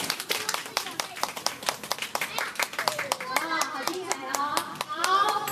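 Audience applauding: many hand claps, with voices talking over the clapping in the second half.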